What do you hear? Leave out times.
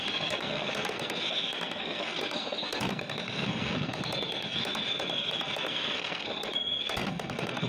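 A mascletà-style fireworks barrage: a dense, unbroken run of rapid firecracker bangs and crackling.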